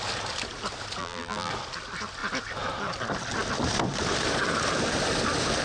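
A flock of domestic ducks, white Pekins and mallard-coloured ducks, quacking and splashing as they crowd through shallow creek water. A sharp knock stands out about three and a half seconds in.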